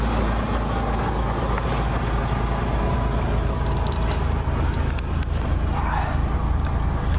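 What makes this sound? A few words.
truck engine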